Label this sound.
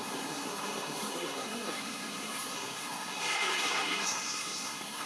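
car horn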